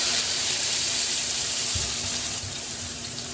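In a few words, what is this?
frying food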